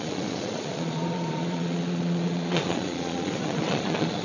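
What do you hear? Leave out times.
Komatsu PC400 hydraulic excavator running steadily while it digs and swings a load of dirt, its diesel engine and hydraulics humming with a few steady tones. A few short sharp knocks from the bucket and dirt break through.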